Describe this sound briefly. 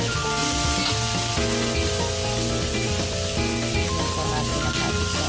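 Pieces of boiled rabbit meat sizzling in hot oil with sautéed onion and garlic in a wok, a ladle scraping and clicking against the pan as they are stirred.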